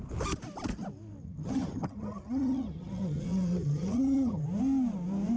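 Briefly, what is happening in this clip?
Brushless motors and DAL T5040 props of a TBS Source One FPV quadcopter whining, the pitch rising and falling continuously with the throttle.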